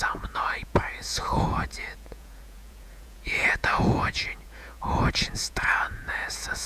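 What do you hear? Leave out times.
A voice whispering in short phrases.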